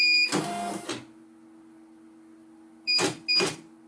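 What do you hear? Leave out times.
CNY portable computerized embroidery machine beeping as its panel buttons are pressed.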